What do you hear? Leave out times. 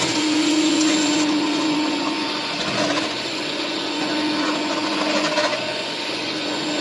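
Handheld electric mixer whipping egg whites to stiff peaks in a stainless steel bowl.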